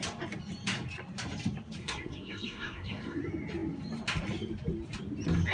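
Cockatoos calling, with many short sharp taps and knocks, and a louder burst of calling near the end.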